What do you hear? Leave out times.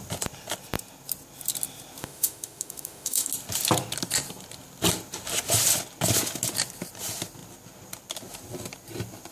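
A cardboard box being opened with scissors: irregular snips, scrapes and clicks of blades and cardboard.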